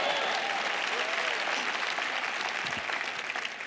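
A large audience applauding, with a few voices calling out near the start; the applause gradually dies down.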